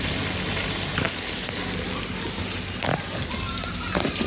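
Pasta sizzling faintly in a frying pan, a steady soft hiss, with a few light clicks and knocks; the loudest comes about three seconds in.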